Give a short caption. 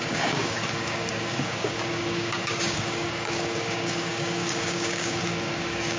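Clear plastic wrap rustling and crinkling as a stainless steel oil strainer pot and its lid are handled.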